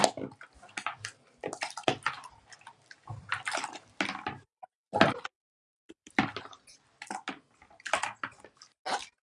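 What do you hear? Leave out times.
Hand splashing a silicone Simple Dimple fidget toy about in a sink of soapy water: irregular splashes and sloshes.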